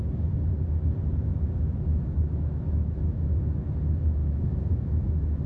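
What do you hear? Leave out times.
Steady low rumble of road and engine noise heard inside the cabin of a vehicle moving along a highway.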